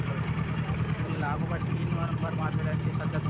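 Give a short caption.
Motorboat engine running steadily at an even pitch, with faint voices of people talking over it.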